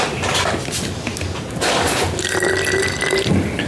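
Cachaça being poured from a can into a plastic bottle packed with malagueta peppers: a faint trickle of liquid, with a short louder patch about halfway through.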